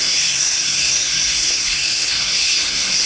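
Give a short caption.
H&K filling machine running at 110 bottles a minute, giving a steady, loud hiss.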